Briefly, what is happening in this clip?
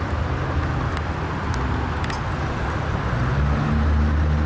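Plastic clicks and rattles of a hood release lever being worked under the dashboard, over the steady low hum of a 2014 Haima M3's engine idling.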